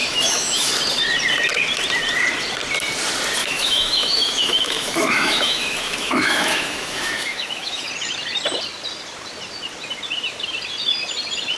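Small birds chirping and singing over a faint rush of forest stream, with a few light clicks and two short dull knocks about five and six seconds in as the wooden stick water wheel is handled.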